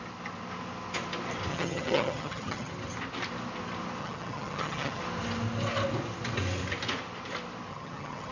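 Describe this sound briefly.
JCB 3DX backhoe loader's Kirloskar diesel engine running steadily under load while the backhoe digs, its note rising in brief bursts several times as the hydraulics work. Occasional knocks come from the bucket working the soil.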